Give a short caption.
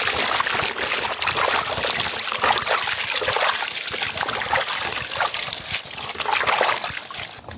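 Water splashing, sloshing and trickling as bottle gourds are washed by hand in a large metal tub of water and lifted out to drain, with a few separate sharp splashes in between.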